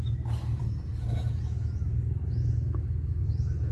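Crawler excavator's diesel engine running steadily with a deep, even hum, and a few short knocks over it.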